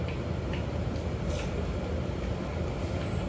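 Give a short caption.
Large diesel bus engine idling with a steady low rumble.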